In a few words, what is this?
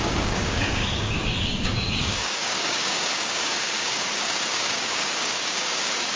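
waterfall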